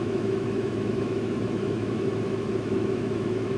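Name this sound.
machine hum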